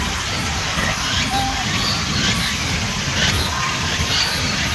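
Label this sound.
ambience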